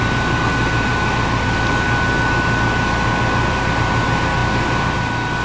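Steady ventilation or air-handling hum and hiss, with a low drone and two faint steady tones, unchanging in level throughout.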